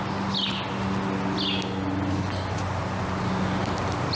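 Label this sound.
bird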